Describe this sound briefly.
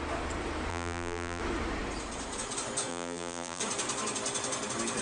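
Wire whisk ticking rapidly against a glass measuring jug as milk is whisked, over a low hum.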